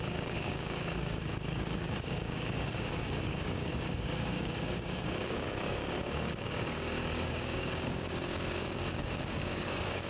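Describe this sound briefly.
Dirt-track race car engine running hard on track, heard on board, run without its restrictor plate.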